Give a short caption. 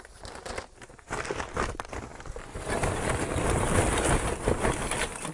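Royal Oak hardwood lump charcoal poured from its paper bag, the chunks clattering and tumbling into the empty firebox of a Char-Griller Akorn kamado grill while the bag rustles.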